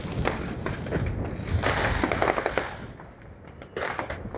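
Fireworks going off: a dense run of bangs and crackles that eases off about two and a half seconds in, then a fresh burst of sharp bangs about a second later.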